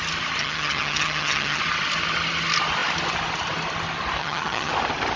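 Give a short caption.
Oliver 77 tractor's six-cylinder engine running steadily through its muffler while the tractor drives along a gravel road, with a steady rush of wind and road noise around it.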